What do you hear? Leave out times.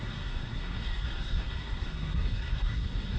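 Wind buffeting the microphone outdoors: an uneven low rumble over a steady hiss.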